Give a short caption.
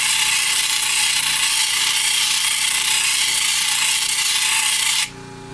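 Labradorite stone held against a wet, spinning 100-grit diamond flat-lap disc, a steady grinding hiss as the cabochon's dome is shaped.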